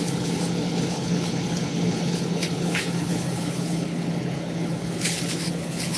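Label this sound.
air fryer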